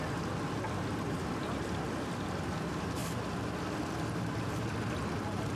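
Boat engine running at low speed over the wash of moving water, with a steady low hum. A brief hiss comes about three seconds in.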